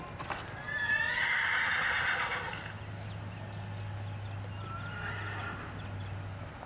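A horse whinnies loudly for about a second and a half, starting about a second in with a rising note, followed by a fainter, shorter call around five seconds in.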